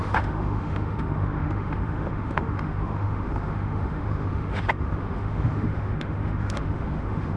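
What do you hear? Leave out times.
Outboard motor of an inflatable boat running steadily under way, a low even drone, with a few short sharp knocks scattered through.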